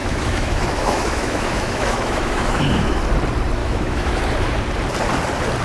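Surf washing and splashing against the large boulders of a rock groin, steady throughout, with wind rumbling on the microphone.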